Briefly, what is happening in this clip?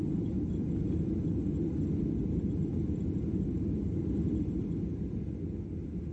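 Cabin noise of a Boeing 737 rolling out on the runway just after touchdown.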